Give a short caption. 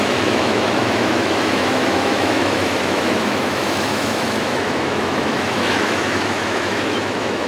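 Steady traffic noise from a busy multi-lane road, cars and vans passing.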